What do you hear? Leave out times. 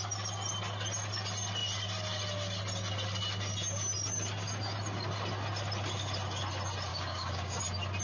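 A Komatsu D53P bulldozer's diesel engine runs at a steady speed while its steel tracks squeal and clank over crushed-rock fill.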